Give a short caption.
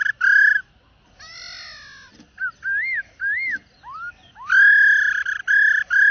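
Black-throated laughingthrush calling.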